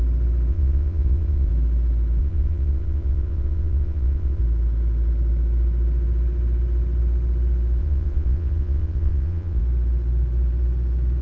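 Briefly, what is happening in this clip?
Steady low rumble of a moving car's engine and road noise, heard from inside the cabin.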